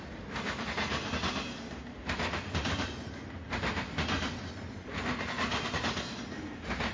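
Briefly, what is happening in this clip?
Double-stack container well cars of a Norfolk Southern intermodal freight train rolling past.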